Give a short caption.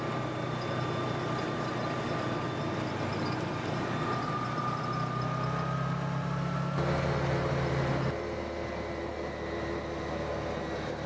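Side-by-side UTV's engine running while driving, with a fainter whine that rises in pitch a couple of times; the engine note shifts suddenly a few times.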